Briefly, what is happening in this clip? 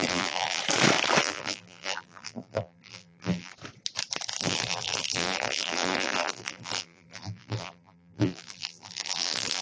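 Foil trading-card pack wrappers crinkling and tearing as packs are handled and opened by hand.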